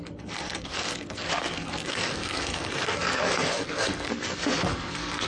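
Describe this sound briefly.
Tissue paper crinkling and rustling as it is handled and unfolded, with paper tearing as the wrapping's seal is broken.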